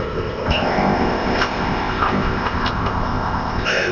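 Road traffic: the steady rush of a vehicle going by, swelling about a second in, over a low steady hum.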